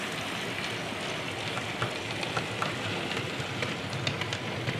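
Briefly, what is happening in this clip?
Model railway locomotive with a string of coal wagons running along the track: a steady low motor hum.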